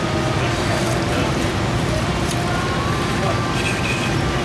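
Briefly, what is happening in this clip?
Indistinct background voices over a steady low rumble, with a few faint clicks.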